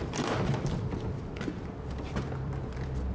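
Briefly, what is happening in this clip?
Metal latches of a hard carrying case being snapped open: five sharp clicks and knocks.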